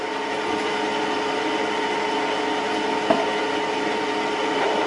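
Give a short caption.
Pillar drill with a 22 mm bit cutting into a metal workpiece.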